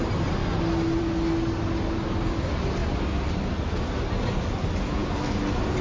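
Steady, loud rumbling background noise, with a faint humming tone that comes and goes.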